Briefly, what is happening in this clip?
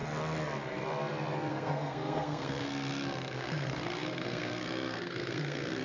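Engine and propeller of a 50%-scale Yak 54 RC aerobatic plane, its pitch rising and falling again and again with throttle changes during 3D manoeuvres.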